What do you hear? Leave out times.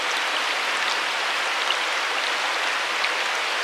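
Steady rush of river water flowing and lapping over rocks, with scattered faint ticks and small splashes.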